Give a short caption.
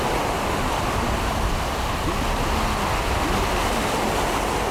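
Choppy sea waves washing, with strong wind rumbling on the microphone; a steady rushing noise with no let-up.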